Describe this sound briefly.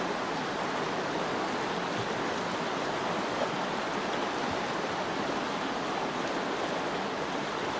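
Fast mountain stream rushing over rocks: a steady, even wash of flowing water.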